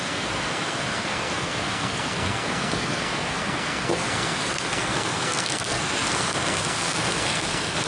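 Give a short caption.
Steady, even outdoor hiss with a few small ticks and knocks scattered through it.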